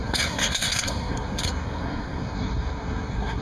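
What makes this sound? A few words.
tennis trainer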